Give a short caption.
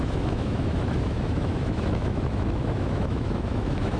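Steady rumble of a car driving at speed: road and wind noise, heaviest in the low end, with wind on the microphone.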